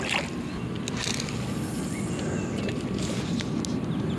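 A small bluegill splashing back into shallow water as it is released, then a single sharp click about a second later, over a steady low outdoor background.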